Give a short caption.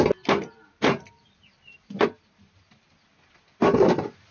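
Cleaver chopping through sweet potatoes onto a wooden cutting board.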